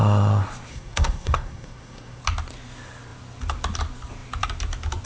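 Computer keyboard keystrokes in small clusters of a few taps, then a quicker run of taps in the second half. A short low hum comes first.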